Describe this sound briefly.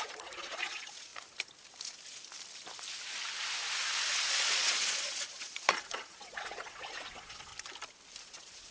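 Water poured from a pot over the top of an Afghan pine, splashing and trickling down through the needles, in two pours.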